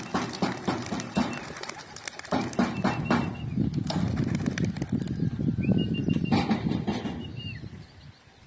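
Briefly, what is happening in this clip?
A flock of young racing pigeons taking off from their loft and flying round: a clatter of many wings flapping, coming in several long bursts with short lulls.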